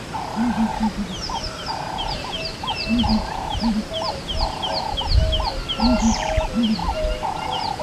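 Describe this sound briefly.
Several birds calling in the bush.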